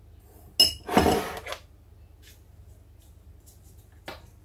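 Metal teaspoon clinking against a glass jar as mustard is tipped in: one sharp ringing tap about half a second in, followed by a short scrape, and two light knocks near the end.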